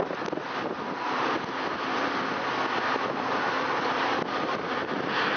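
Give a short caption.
Steady outdoor vehicle noise with wind buffeting the microphone.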